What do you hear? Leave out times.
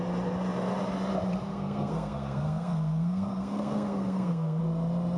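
Old GAZ-51 race trucks' engines revving hard, the pitch climbing and dropping again and again as they accelerate, shift and pass.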